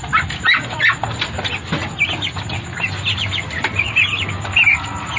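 A flock of 45-day-old broiler chickens peeping and chirping, with many short high calls overlapping. There are a couple of sharp knocks about half a second in, and a steady low hum underneath.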